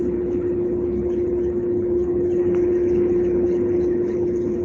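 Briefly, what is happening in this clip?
A steady machine hum holding one unchanging pitch, with a few faint clicks over it.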